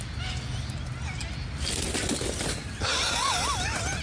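A man laughing in the last second, a sudden high, wavering laugh. About two seconds in there is a short harsh burst, likely from the parrots beside him.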